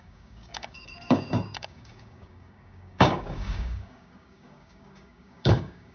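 Enamel basin of raw lamb legs being set down and handled: clicks and a metallic clank with a brief ring about a second in, then two heavy thuds as the meat is shifted against the basin.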